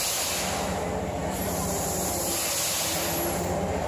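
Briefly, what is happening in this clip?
Fairground spinning ride running, its machinery giving a steady mechanical hum.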